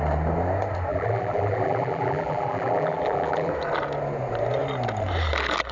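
Lada Niva (VAZ-2121) engine revving up and holding under load as the car drives out of a mud rut, then dropping back to a low steady rumble. Branches and grass scrape against it about five and a half seconds in.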